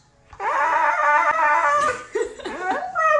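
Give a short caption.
Siberian husky howling.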